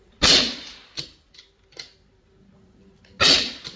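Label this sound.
air rifle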